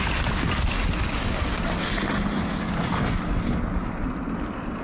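Mountain bike rolling down a rough, steep trail: tyre noise over rock and loose ground with irregular rattles and knocks, and a low rumble of wind on the microphone.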